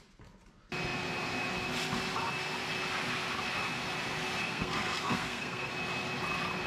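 Shop vacuum switched on about half a second in, then running steadily with a whine as its hose nozzle sucks dust off a concrete bench top.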